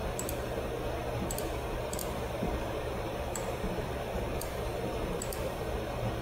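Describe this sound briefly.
Computer mouse clicking about a dozen times, singly and in quick pairs, as colours are picked. A steady low hum lies underneath.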